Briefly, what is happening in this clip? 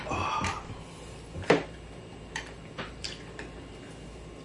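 Handling on the table: a few sharp knocks and clatters of bamboo skewers and a cup against the tray and table, with rustling in between.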